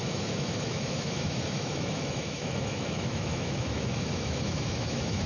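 Steady rushing outdoor noise with a fluttering low rumble, like wind on the microphone, and a soft low thump near the end.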